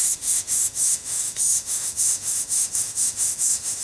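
Steel valve stem end being rubbed back and forth on sandpaper by hand, a rhythmic rasp of about four strokes a second. The exhaust valve stem is being ground shorter and its end chamfer dressed to open up the valve-to-lifter clearance.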